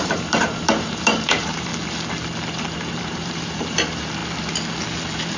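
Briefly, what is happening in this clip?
Chicken curry with glass noodles simmering in a stainless steel pot with a steady sizzle. A wooden spoon stirs it.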